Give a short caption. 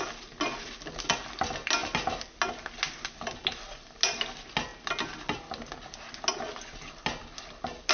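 Fried sweet potato slices sizzling in hot oil and melted sugar in a frying pan, stirred with a wooden spoon that clicks and scrapes against the pan as the slices are coated in the syrup.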